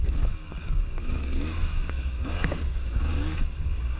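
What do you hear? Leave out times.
Dirt bike engine revving up and down over and over as it is ridden hard off-road, pitch climbing and dropping with each burst of throttle and shift. Heavy wind rumble on the microphone, with knocks and rattles as the bike bounces over the trail.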